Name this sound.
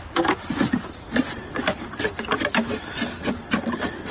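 water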